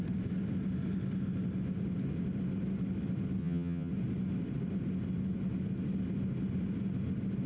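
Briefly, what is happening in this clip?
Boeing 737-800 in flight heard from inside the passenger cabin: its CFM56 turbofan engines and airflow make a steady drone with a strong low hum.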